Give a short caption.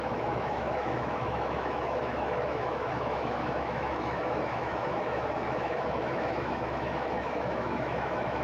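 Steady faint hiss of room noise, with a few faint, soft ticks scattered through it.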